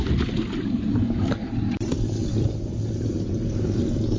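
Bass boat livewell pump running, a steady low hum with water churning in the livewell.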